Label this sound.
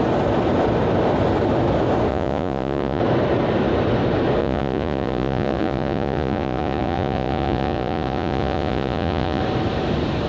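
jet engine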